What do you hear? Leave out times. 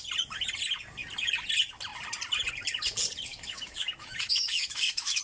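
Several budgerigars chattering and chirping without a break, a dense warbling mixed with sharper squawks.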